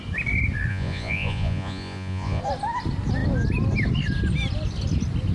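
Several birds chirping and whistling in quick, overlapping rising and falling calls, over a gusting low wind rumble that swells twice.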